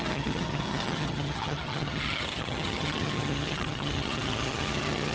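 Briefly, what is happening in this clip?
Racing kart engine heard from its onboard camera, climbing in pitch as it accelerates and falling away as it backs off.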